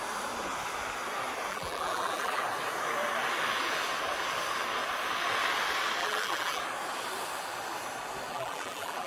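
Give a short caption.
Handheld gas torch burning with a steady hiss as it heats body lead.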